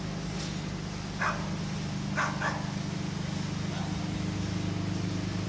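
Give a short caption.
A steady low mechanical hum.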